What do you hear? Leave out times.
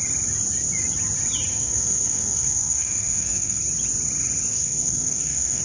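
A steady, high-pitched insect chorus trilling without a break, with scattered short bird chirps and calls over it.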